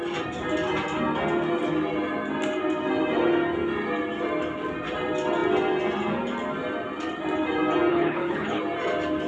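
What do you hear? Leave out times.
Bristol Cathedral's ring of eight church bells, a 21 cwt ring tuned to E flat, being change rung: an unbroken stream of bell strikes heard from the ringing chamber beneath the bells.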